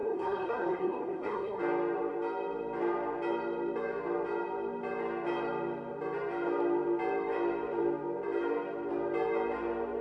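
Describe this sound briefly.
Four hard cast-iron church bells (Weule, 1949, struck notes d', f', g' and b-flat') swinging together in a partial peal.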